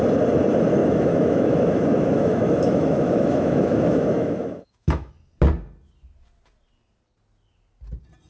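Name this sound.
knife blank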